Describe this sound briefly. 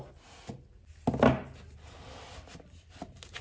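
Paperback manga volumes being handled on a bookshelf: light taps and rustles.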